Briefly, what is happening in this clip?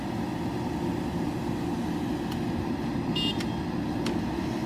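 JCB 3DX backhoe loader's diesel engine running steadily under load as the backhoe arm digs soil and swings it to load a tipper truck, its note shifting in pitch a few times late on.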